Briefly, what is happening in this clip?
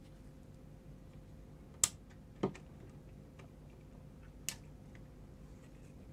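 About six sharp clicks and light knocks as the control circuit board is unclipped and lifted off a Panasonic NV-HS1000 VHS deck mechanism.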